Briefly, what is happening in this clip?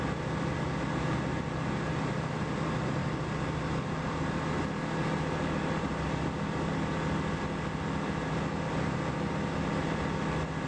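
Single-engine light aircraft's engine and propeller running steadily in flight, a constant drone with airflow rushing over the camera's microphone.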